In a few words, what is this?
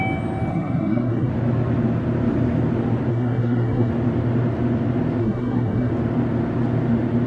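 elevator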